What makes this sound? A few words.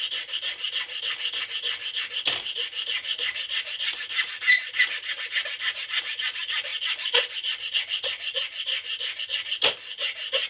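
file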